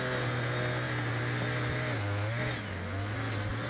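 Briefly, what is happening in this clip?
Brush cutter with a nylon-cord head, its small engine running steadily at cutting speed, the pitch wavering as the cord works through grass.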